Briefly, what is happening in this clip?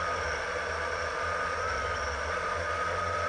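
Blade 350 QX quadcopter's motors and propellers whirring steadily, heard close up from the GoPro on board, with a high tone that wavers slightly in pitch as the motors adjust.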